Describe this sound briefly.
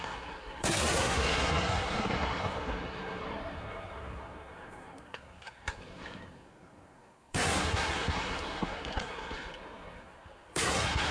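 Fireworks aerial shells exploding.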